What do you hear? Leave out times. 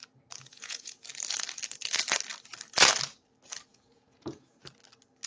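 Foil wrappers of 2018 Topps Series 2 baseball card packs being torn open and crinkled by hand, in several bursts of crackling with short pauses between.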